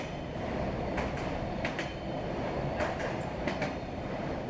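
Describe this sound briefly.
Bogies of a Siemens Desiro diesel multiple unit rolling over jointed track, heard from inside the passenger car as it runs through a tunnel: a steady rumble broken by sharp, irregular clicks from the wheels crossing rail joints.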